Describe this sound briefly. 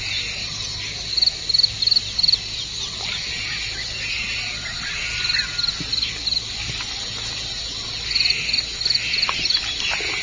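Small animals calling in a chorus.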